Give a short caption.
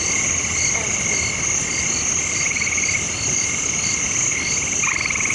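Night chorus of frogs and insects.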